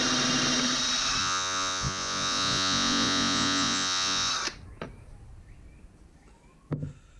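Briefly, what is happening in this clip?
Ryobi cordless drill running steadily as its bit bores a dowel pin hole into a block of wood, the bit working hard enough to make the wood steam.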